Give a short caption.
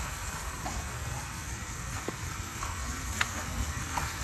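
Steady rain hiss on grass and pavement over a low, uneven rumble.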